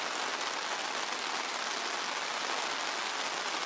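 A river in flood rushing past, a steady even hiss of fast-flowing water.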